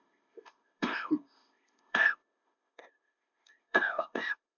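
Three short, non-speech vocal bursts from a woman, about a second apart, the middle one the loudest.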